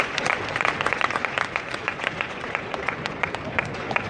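Spectators' applause between points in a table tennis match, settling after about a second into steady rhythmic clapping at about three claps a second.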